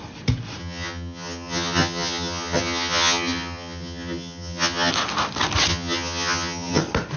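Foam packing blocks being pulled out of a cardboard box, scraping and rubbing against the cardboard, with crinkling of plastic wrap and several sharp knocks.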